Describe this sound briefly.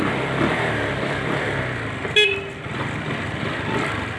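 Motorcycle riding in traffic: its engine runs steadily under road and wind noise, with other vehicles and horns sounding around it.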